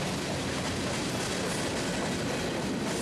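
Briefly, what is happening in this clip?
Freight cars of a long mixed freight train (covered hoppers, tank cars, boxcars) rolling steadily past close by: a continuous rumble of steel wheels on rail, with light scattered clicks as the wheels pass over the track.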